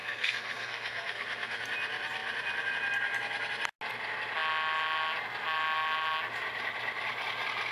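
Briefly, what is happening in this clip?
Model train running on the layout track, its wheels giving a steady rolling noise with fine rapid clicking.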